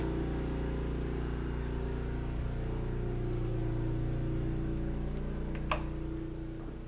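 Briggs & Stratton portable generator engine running steadily, a constant hum heard from indoors through the bedroom window, growing fainter near the end. A single sharp click about five and a half seconds in.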